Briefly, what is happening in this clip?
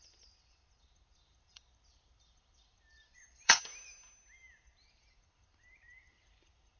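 Songbirds singing, broken by sharp cracks of an air rifle shooting.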